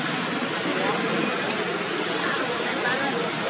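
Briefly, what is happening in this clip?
Outdoor ambience.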